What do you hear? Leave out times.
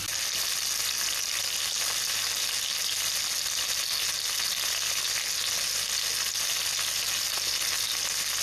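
Whole floured fish frying in hot oil in a pan: a steady sizzle.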